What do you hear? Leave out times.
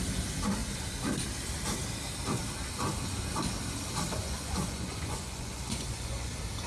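GWR steam tank locomotive setting off.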